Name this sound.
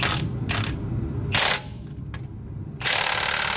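impact wrench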